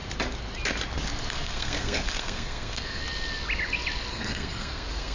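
Wood fire crackling in a fire pit, with a few sharp pops. A little over two and a half seconds in, small birds take over, with a brief whistled note and a few short high chirps.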